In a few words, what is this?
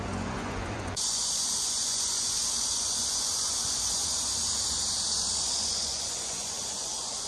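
cicadas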